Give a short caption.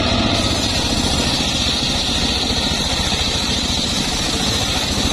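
Homemade table circular saw running and ripping trembesi (rain tree) wood, the blade whining steadily through the cut over a low hum from its drive.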